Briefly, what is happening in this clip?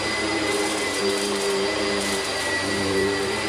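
Red bagged commercial upright vacuum running steadily over carpet, a dense motor rush with a steady high whine, during the dry pre-vacuum ahead of carpet cleaning.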